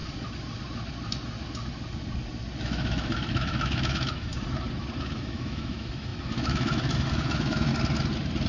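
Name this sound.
diesel locomotive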